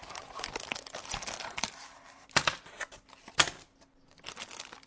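Drone accessory box packaging being opened and rummaged through by hand: irregular crinkling and rustling, with two sharp snaps about two and a half and three and a half seconds in.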